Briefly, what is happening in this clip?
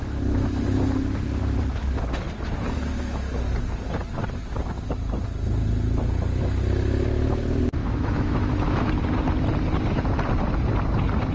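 BMW R1150 GS Adventure's boxer twin running under way, its engine note stepping up and down in pitch several times with throttle and gear changes, under heavy wind noise on the microphone.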